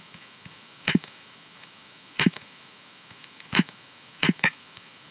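Computer mouse button clicks: about five short, sharp clicks a second or so apart, two of them close together near the end, with near silence between.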